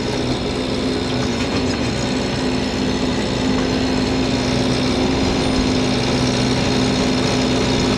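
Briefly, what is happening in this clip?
Diesel engine of a Bobcat 319 mini excavator running steadily while the machine works a log grapple.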